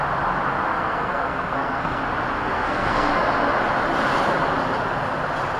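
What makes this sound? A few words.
drone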